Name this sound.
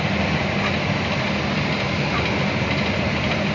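machine hum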